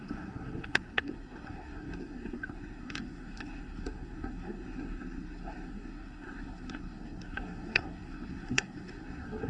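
Underwater ambience picked up by a submerged camera: a steady low rush of moving water with scattered sharp clicks, a few of them louder, and one low thump near the end.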